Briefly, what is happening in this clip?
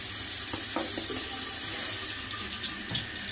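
Bathroom tap running steadily into the sink.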